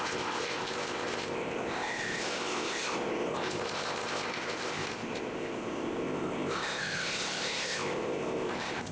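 Compact forestry harvester at work: a steady machine whine that holds and glides in pitch in short stretches, with wood cracking and snapping about half a second in and again around the middle.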